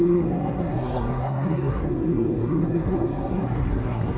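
Lamborghini Aventador LP 700-4's V12 engine accelerating hard at full throttle. Its pitch climbs steadily, drops sharply about two seconds in on an upshift, then climbs again.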